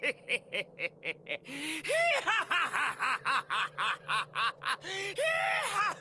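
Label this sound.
laughter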